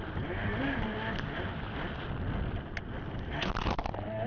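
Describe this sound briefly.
Racing jet ski's engine running hard, its pitch rising and falling with the throttle, under the rush of spray and wind buffeting the onboard microphone.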